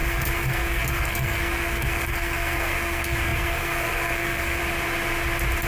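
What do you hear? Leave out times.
Computer keyboard typing: irregular key clicks at a slow pace, over a steady electrical hum.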